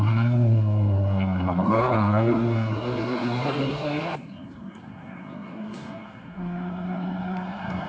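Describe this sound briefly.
Rally cars passing one after another at speed, engines revving hard, their pitch climbing and dropping through gear changes, with a few sharp cracks between the passes.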